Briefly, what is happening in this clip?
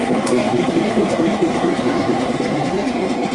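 EMD GP9 diesel locomotive's 16-cylinder 567 two-stroke engine running steadily as it moves passenger coaches slowly past.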